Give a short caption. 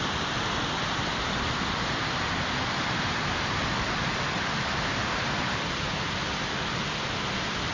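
Alpine mountain stream rushing over rocks, a loud steady hiss of white water.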